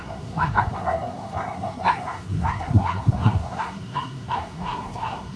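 An animal calling in a quick run of short yelps, about three a second.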